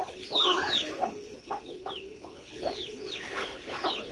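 Chickens clucking faintly, with many short, high, falling chirps repeated throughout.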